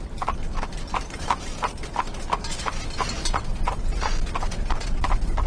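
Hooves of a pair of carriage horses clip-clopping on a paved path at a steady walk, about three strikes a second, over a steady low rumble from the rolling carriage.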